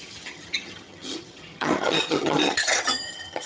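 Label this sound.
dishwashing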